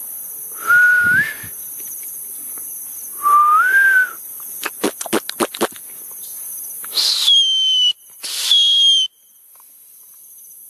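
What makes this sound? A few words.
whistling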